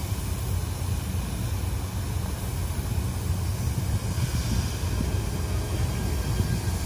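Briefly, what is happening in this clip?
A train running along the rails through the station.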